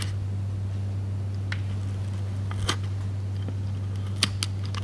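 Utility knife cutting slowly through automotive carpet along a marked line: a handful of separate sharp clicks over a steady low hum.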